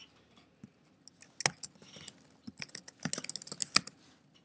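Typing on a computer keyboard: scattered key clicks, with a quick run of keystrokes about three seconds in.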